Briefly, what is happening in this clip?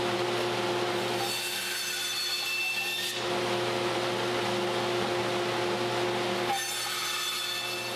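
Bandsaw cutting through a thick laminated wood propeller blank: a steady motor hum under the rasp of the blade in the wood.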